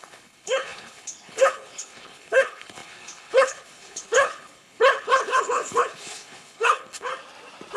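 A dog barking repeatedly, about once a second, with a quick run of several barks just past the middle.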